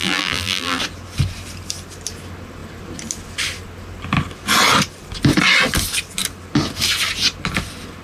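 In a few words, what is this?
utility knife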